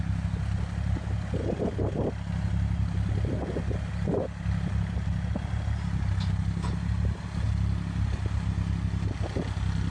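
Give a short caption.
A 60-horsepower tractor's diesel engine running steadily while it drags a rear grader blade through loose, dry soil, with scattered knocks and clatter from the blade and the soil clods.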